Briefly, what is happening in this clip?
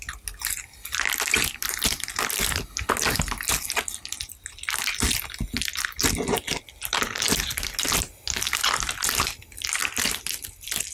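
Hands squeezing, pressing and stretching sticky slime mixed with crushed sea-buckthorn berries: dense runs of wet, crackling clicks.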